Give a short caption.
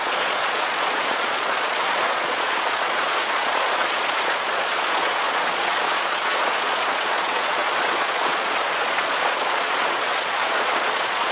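A small stream cascading over rocks, a steady, even rush of water.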